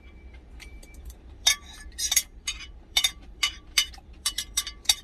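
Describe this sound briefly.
Metal spoon clinking and scraping against a glass food container while the last of the fried rice is scooped out: many sharp clinks, some with a short ringing tone, bunched in the first two-thirds, over a low steady hum.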